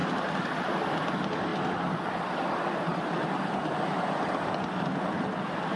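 Ride-on miniature railway train running steadily along its track, heard from one of the riding cars: an even rolling rumble of the wheels on the rails.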